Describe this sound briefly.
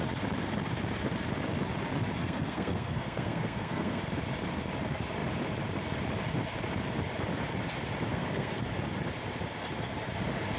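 Diesel-hauled passenger train (Alco RSD-39 locomotive with coaches) heard from on board while running: a steady rumble with the clickety-clack of wheels over the rails.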